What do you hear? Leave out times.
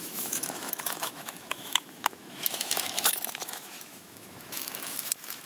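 Rustling and handling of camping kit.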